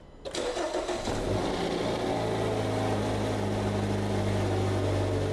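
2015 Dodge Dart's four-cylinder engine cranked and started about half a second in, catching quickly and settling into a steady idle; the crank is a normal one, as the battery tester reports.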